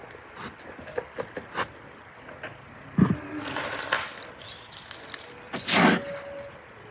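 Small pieces of jewelry (rings, bracelets and metal charms) clicking and jangling as they are handled and set into a jewelry box tray. A few light clicks at first, a soft bump about halfway, then a run of jangling that is loudest about five and a half seconds in.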